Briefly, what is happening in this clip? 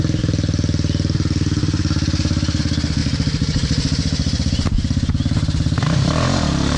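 Quad ATV engine revving up and easing off again and again, its pitch sweeping high and low with each twist of the throttle.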